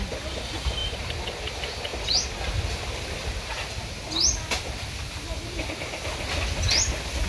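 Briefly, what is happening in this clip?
A bird calling in the background.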